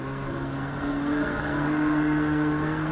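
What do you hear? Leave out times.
Revolt RV400 electric motorcycle accelerating in its first riding mode, its built-in artificial engine sound switched on and rising slowly in pitch as speed climbs.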